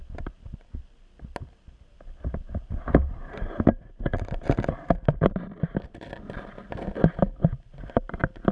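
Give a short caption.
Muffled knocks, scrapes and water sloshing picked up by an underwater camera in its housing as it is jostled beneath the ice and hauled up through the fishing hole.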